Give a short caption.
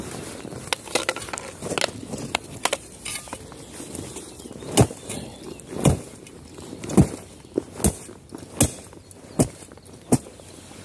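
Dutch army entrenching shovel chopping into forest soil and roots with sharp single blows.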